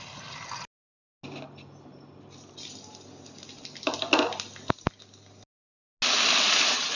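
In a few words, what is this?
stir-frying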